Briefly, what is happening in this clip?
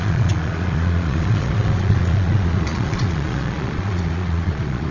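A few sharp metal clicks of an Allen key turning a bolt as a folding bed's handle bracket is tightened, over a steady low background rumble.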